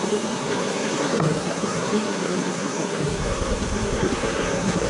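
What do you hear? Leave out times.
A mass of honeybees buzzing steadily on an open hive frame.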